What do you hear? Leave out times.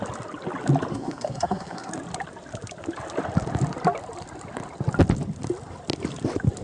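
Seawater gurgling and sloshing around a camera held at and just under the surface, with frequent irregular splashes and knocks.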